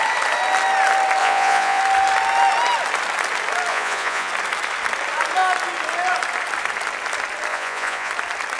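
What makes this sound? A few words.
audience applause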